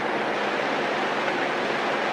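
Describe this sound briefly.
Steady rain falling on forest foliage, an even hiss throughout.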